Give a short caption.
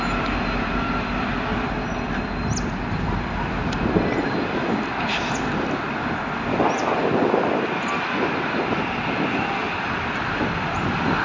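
V/Line N class diesel-electric locomotive running steadily as it hauls passenger carriages slowly through the yard.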